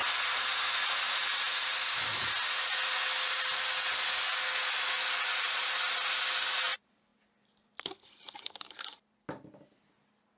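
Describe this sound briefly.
Electric disc sander running with a steady motor hum while a small wooden block is pressed against the sanding disc, the grinding noise swelling and easing as the wood meets the disc.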